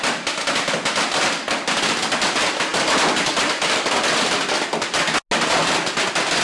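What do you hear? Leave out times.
A long string of firecrackers going off in a continuous, rapid crackle of loud bangs.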